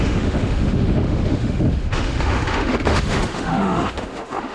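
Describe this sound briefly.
Mountain bike riding fast down a dirt trail, with heavy wind rushing over the camera's microphone.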